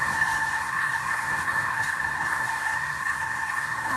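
Vorwerk Thermomix running at speed 1.5 as it creams butter and sugar in its steel bowl, with a steady motor whine.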